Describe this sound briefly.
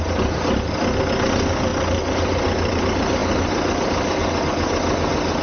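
Front-loader tractor's diesel engine running steadily, a strong low drone, while the loader handles a wrapped silage bale.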